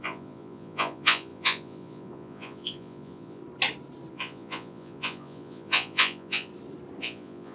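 Chalk on a blackboard while writing: about fourteen short, irregular taps and clicks over a faint steady room hum.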